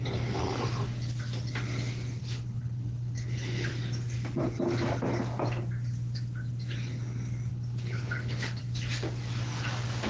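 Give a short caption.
Running distillation apparatus, very quiet.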